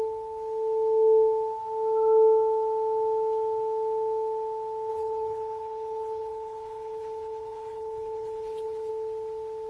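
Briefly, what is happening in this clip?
A singing bowl ringing on one sustained low tone with a fainter higher overtone, its loudness wobbling in slow pulses.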